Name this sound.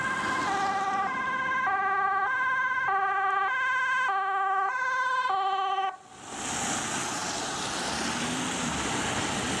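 siren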